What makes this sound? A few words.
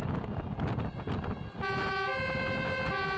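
siren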